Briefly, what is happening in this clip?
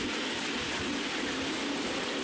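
Miniature railway train, hauled by a miniature BR Class 37 locomotive, running steadily along the track, heard from a passenger seat on the train: a continuous rumble of wheels on rail with faint irregular clicks.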